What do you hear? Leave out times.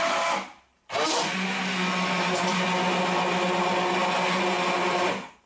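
Electric hand blender running steadily while blending a brown liquid in a tall plastic beaker.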